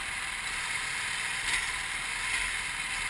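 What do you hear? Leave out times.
Go-kart engines running at low speed, uneven with scattered clicks and knocks.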